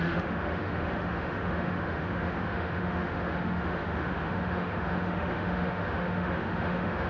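Steady low industrial hum and rumble of heavy machinery, with a rising motor whine that stops about half a second in.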